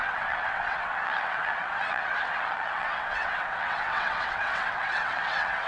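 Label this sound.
snow goose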